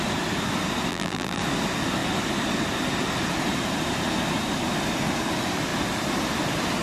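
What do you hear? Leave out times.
Waterfall in full spate pouring into a muddy pool.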